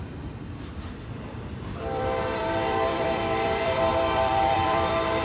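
Steady rumble of a double-stack intermodal freight train rolling through a grade crossing; about two seconds in, a locomotive air horn sounds one long multi-note chord and holds it.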